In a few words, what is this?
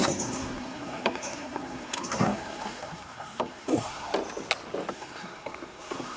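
trolling motor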